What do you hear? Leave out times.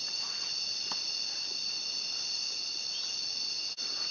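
Dense rainforest insect chorus: a steady, loud, high-pitched buzzing and trilling at several pitches at once.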